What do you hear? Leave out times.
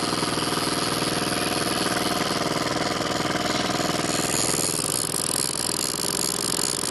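Small boat outboard motor running steadily at low trolling speed.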